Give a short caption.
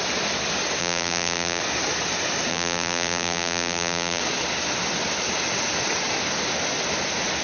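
Mountain stream water tumbling over rocks in small cascades: a steady rushing and splashing.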